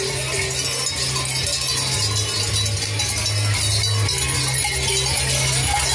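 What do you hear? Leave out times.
Many large cowbells worn on Krampus costumes clanging and jangling without a break as the figures walk and run, with a deep bass booming underneath.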